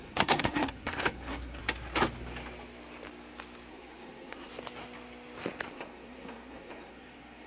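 A quick run of sharp clicks and knocks from hands handling things on a media shelf, dying away after about two seconds, then a faint steady electrical hum with a few light ticks.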